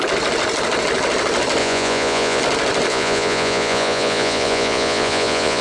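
iRobot Looj 330 gutter-cleaning robot running along a roof gutter with its auger spinning: a steady, loud motor whir with a fast, even chatter.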